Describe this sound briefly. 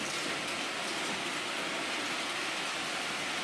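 H0-scale model train, a diesel locomotive hauling a long rake of refrigerator wagons, rolling along the track with a steady, dense rattle of small wheels on rail.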